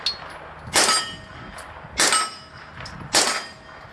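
Kalashnikov USA KP9 9mm pistol firing single shots at a steady pace, one at the very start and three more about 1.2 seconds apart. Each shot is followed by the clang of a steel target ringing on.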